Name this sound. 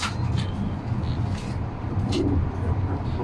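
pigeon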